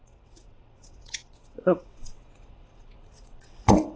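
Small metal parts and a hand tool clicking and scraping lightly against a carburetor body while a jet is fitted, with a single sharp knock near the end.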